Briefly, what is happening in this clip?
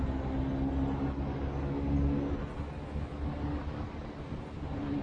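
Jawa motorcycle's engine running at a steady cruise, heard from the rider's seat over a deep rumble of wind and road.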